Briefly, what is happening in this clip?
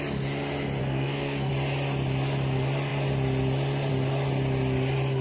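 Portable fire pump's engine running hard and steady as it pumps water through the hoses.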